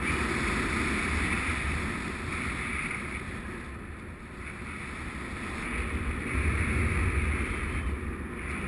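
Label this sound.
wind noise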